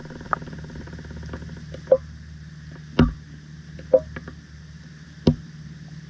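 Underwater pond sound picked up by a GoPro in its waterproof housing: a faint steady low hum with about five sharp, isolated clicks and taps spaced irregularly through it.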